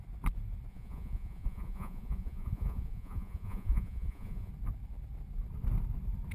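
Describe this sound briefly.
Wind buffeting a GoPro mounted on the strut of a flying 14 m Switchblade kite.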